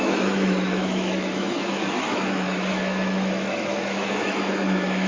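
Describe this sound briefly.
Royal commercial upright vacuum with a cloth bag running over carpet: a steady whir of motor and brush roll.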